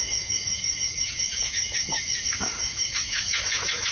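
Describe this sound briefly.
Crickets chirping steadily in a fast, even pulse.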